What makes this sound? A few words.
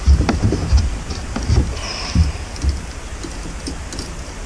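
fish splash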